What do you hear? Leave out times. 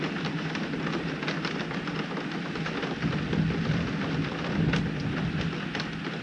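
Steady rain falling and striking a window pane, with scattered sharp drop ticks.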